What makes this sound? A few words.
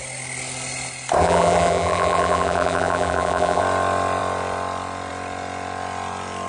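air compressor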